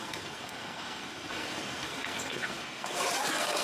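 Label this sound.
small engine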